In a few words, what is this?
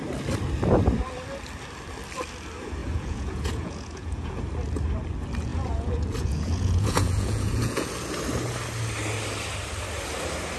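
yacht engine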